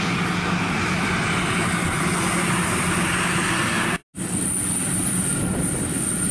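World 102 rice combine harvester's engine and cutting gear running steadily as it harvests, a low hum under a dense mechanical rush. The sound cuts out for an instant a little after four seconds, then carries on with a high thin whine on top.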